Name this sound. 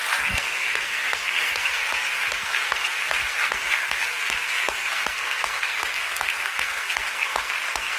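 applause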